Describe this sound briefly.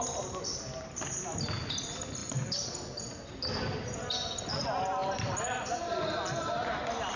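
A basketball bouncing on a hardwood gym floor during play, among players' and spectators' voices echoing in a large sports hall.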